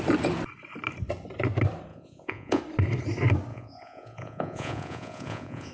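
Handling noise: a string of clicks and knocks, the sharpest about one and a half seconds in, as multimeter test probes, a circuit board and an analog multimeter are moved about inside a wooden speaker cabinet, then softer rustling.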